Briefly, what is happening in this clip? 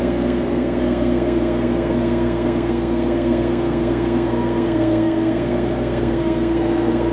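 Kubota U-15 mini excavator's three-cylinder diesel engine running steadily as the machine tracks across mud, its pitch stepping slightly up and down as the hydraulics take load.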